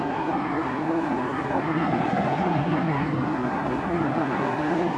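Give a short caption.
Steady street and traffic noise with a constant low hum.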